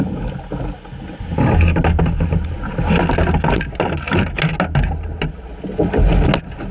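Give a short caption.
Breaking surf and water splashing against a kayak's hull as it is paddled out through the waves, rising and falling with each wave.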